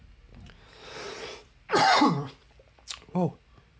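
A man coughing after something went down the wrong pipe: a long breathy sound about a second in, then one loud cough about two seconds in.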